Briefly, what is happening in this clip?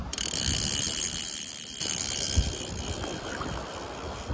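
LOOP Classic fly reel's ratchet buzzing as a hooked salmon pulls line off against the drag, in two runs.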